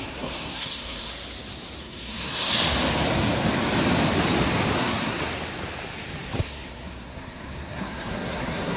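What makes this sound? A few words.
ocean waves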